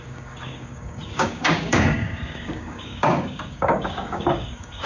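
Metal clunks and rattles of a 1983 Toyota pickup's hood being raised and its prop rod swung up and set in place. There are several sharp knocks, the loudest about three seconds in, then a cluster of smaller clicks.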